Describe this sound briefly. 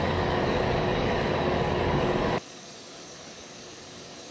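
A-10 Thunderbolt II's TF34 turbofan engines running, in several cut-together stretches: first a loud jet noise with a steady high whine.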